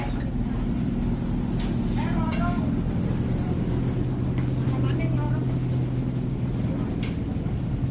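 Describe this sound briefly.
Busy covered-market ambience: scattered voices of vendors and shoppers over a steady low engine-like hum, with occasional sharp clicks and knocks.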